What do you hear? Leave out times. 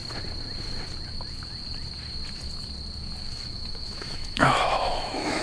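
Footsteps of a person walking on a muddy dirt trail, over a steady high-pitched insect drone.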